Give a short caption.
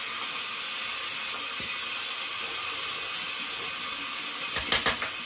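Water running steadily from a tap while a hairbrush is rinsed under it, with a few knocks of the brush.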